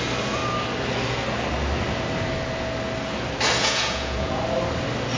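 Steady indoor shop background noise with a low hum and a faint steady tone, broken about three and a half seconds in by a short, loud hiss.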